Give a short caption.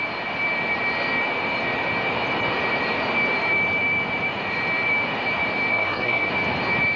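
Jet engines running steadily: a continuous rushing noise with a high, unwavering whine over it.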